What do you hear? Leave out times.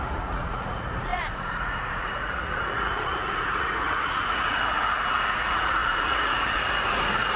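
Lockheed Martin F-22 Raptor's twin Pratt & Whitney F119 turbofan engines on landing approach.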